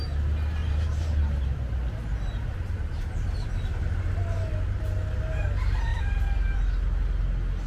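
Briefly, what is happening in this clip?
A rooster crowing over a steady low rumble of outdoor street noise.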